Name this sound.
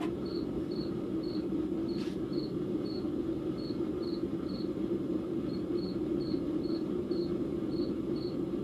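cricket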